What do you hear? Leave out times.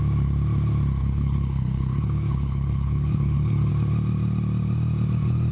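2014 Yamaha FZ-09's inline-three engine starting.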